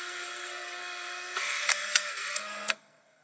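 Fujifilm Instax Mini Link printer feeding out a print: a steady motor whine that shifts in pitch partway through, with a couple of clicks, then cuts off suddenly about two and a half seconds in as the print finishes ejecting.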